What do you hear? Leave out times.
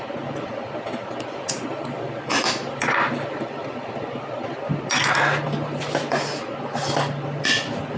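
A metal fork and spoon clinking and tapping against each other and on the muffin pan and bowl as chopped dates are spooned into paper cups. The clinks come at irregular intervals, over a faint steady hum.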